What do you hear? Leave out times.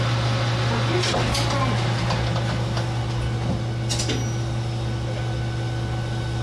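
KiHa 120 diesel railcar engine idling steadily.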